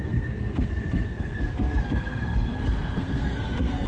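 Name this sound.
train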